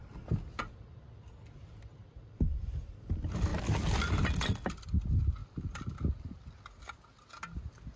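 Hands rummaging through a cardboard box of Halloween decorations and pulling out a string of plastic pumpkin lights. There is a sharp knock about two and a half seconds in, then a burst of crinkly rustling with many small clinks and clicks as the items shift.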